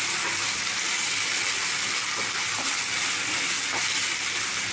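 Onion, garlic and Schezwan sauce sizzling in oil in a nonstick frying pan while a wooden spatula stirs and scrapes them, a steady frying hiss with a few light scrapes. The sound cuts off abruptly just before the end.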